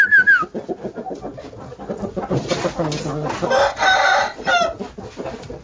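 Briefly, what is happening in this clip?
Game fowl chickens clucking and calling in their coop.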